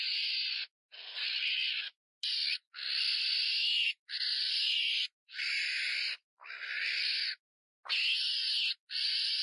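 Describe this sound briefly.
Mongoose (chồn đèn) calls played as a hunting lure.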